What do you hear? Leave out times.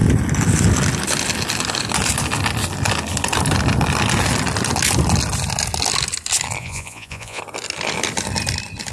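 Close handling noise: rustling and rubbing with many scattered clicks and knocks, as the seat is worked on and the phone moves.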